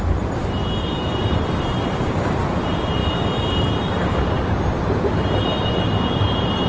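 Steady outdoor urban ambience: a low wash of road traffic noise. A thin high steady tone sounds three times over it, each lasting about a second or more.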